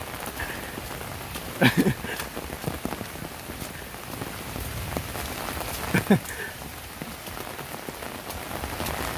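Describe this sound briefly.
Heavy rain falling steadily, with a few brief shouts breaking through now and then.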